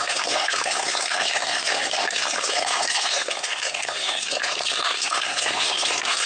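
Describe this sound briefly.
Water trickling steadily from a small garden waterfall into a pond, with many faint clicks over it.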